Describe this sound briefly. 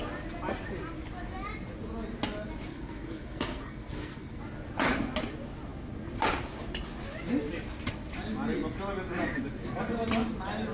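Badminton racket strings striking a shuttlecock during rallies.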